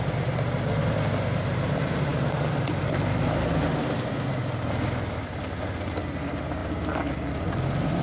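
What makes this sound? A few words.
jeep engine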